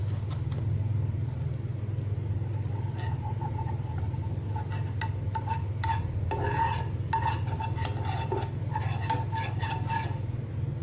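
Metal spoon scraping and clinking against a nonstick frying pan while spreading melting butter. The scraping starts about two and a half seconds in and is busiest in the middle, with one last sharp tap near the end. A steady low hum runs underneath.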